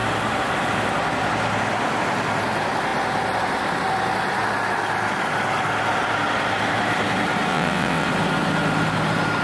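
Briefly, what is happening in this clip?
Diesel inspection railcar (Kereta Inspeksi 3) running steadily as it rolls past on departure from the station. The engine's low hum gets a little louder over the even rolling noise.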